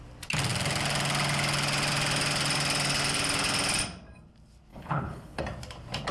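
Hercules HCB84B 20V brushless 1/2-inch impact wrench hammering a nut tight on its lowest speed. The loud, fast hammering starts about half a second in, runs for about three and a half seconds and stops suddenly. A few light knocks follow as a torque wrench is fitted onto the socket.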